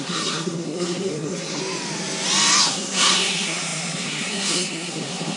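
Ducted FPV quadcopter with all four prop ducts fitted, in flight: the motors' whine bends up and down in pitch as the throttle changes, with two louder rushes of prop noise about two and two and a half seconds in.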